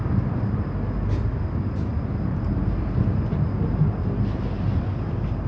Marina Göcek, Turkey - 918b people leaving boats
As most of the boats are rented from Saturday to Saturday, this is the night when people start to move out - some of them early in the morning.
AB stereo recording (17cm) made with Sennheiser MKH 8020 on Sound Devices MixPre-6 II.